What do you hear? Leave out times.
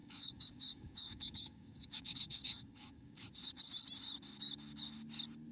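Chickadees inside a nest box making quick, high-pitched scratchy sounds that come in rapid, irregular runs with short pauses between them.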